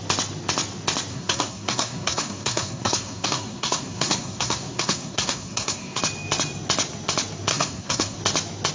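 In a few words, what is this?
bag machine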